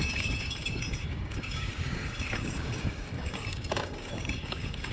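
Mountain bike riding on loose, powdery dirt singletrack: a steady wind rumble on the mic over tyre noise, with the bike's chain and frame rattling in scattered clicks. A louder knock comes about four seconds in.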